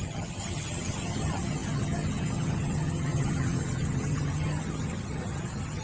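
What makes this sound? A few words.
forklift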